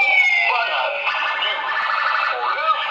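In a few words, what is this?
siren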